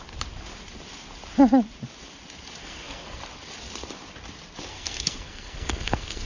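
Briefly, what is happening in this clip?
Leafy shrubs and branches rustling, swishing and snapping as a person pushes through dense undergrowth, with crackling footsteps on dry twigs. The sound comes in irregular bursts of rustling and sharp cracks.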